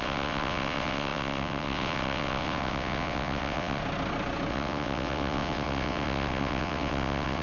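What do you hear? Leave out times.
Tractor engine idling steadily, heard close to its exhaust muffler.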